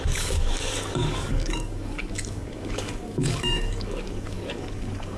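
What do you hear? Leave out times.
Close-up eating sounds of two people eating rice and curry by hand: chewing, and fingers squishing through rice. Scattered sharp clinks of a steel serving spoon against china curry bowls and plates run through it.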